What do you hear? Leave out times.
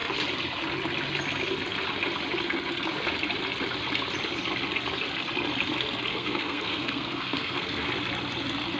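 Shallow stream running over stones, a steady trickle of water.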